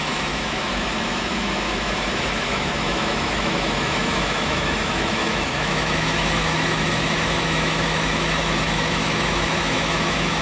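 SilverCrest countertop blender running steadily, blending a thick semolina-and-flour bagrir batter; its motor hum gets slightly stronger about five and a half seconds in.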